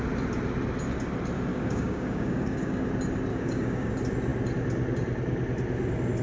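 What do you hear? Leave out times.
Scania R580's V8 diesel engine pulling a heavily loaded low loader away from rest.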